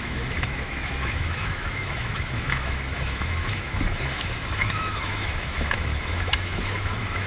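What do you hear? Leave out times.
Water splashing and rushing along a racing dragon boat's hull as the crew paddles, with a low wind rumble on the microphone and a few scattered faint knocks.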